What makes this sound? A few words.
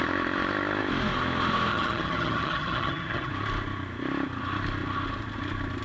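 dirt bike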